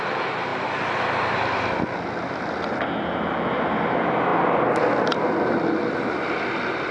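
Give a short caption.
Distant vehicle engines running.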